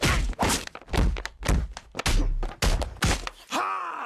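Repeated heavy thuds of a stick struck down on a candy-filled piñata on a carpeted floor, about two blows a second. A man yells near the end.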